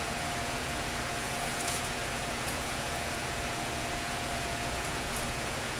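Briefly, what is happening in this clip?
Steady background hiss with a faint constant tone running under it, and a few faint soft ticks.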